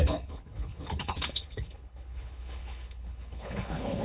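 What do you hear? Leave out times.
Handling noises inside a UAZ 469's metal cab.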